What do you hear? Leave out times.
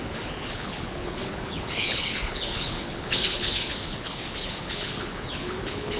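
Birdsong: repeated high chirps and trills.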